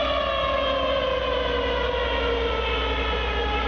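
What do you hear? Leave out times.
Siren wailing.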